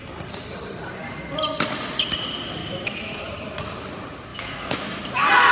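Badminton rally: rackets strike the shuttlecock about half a dozen times, with short high squeaks of court shoes on the floor. A burst of loud voices comes near the end as the rally ends.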